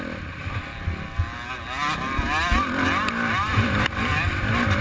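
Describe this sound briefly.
Dirt bike engine revving hard and easing off over and over as it is ridden around a motocross track, heard close up from a camera mounted on the bike. A low, uneven wind rumble on the microphone runs underneath.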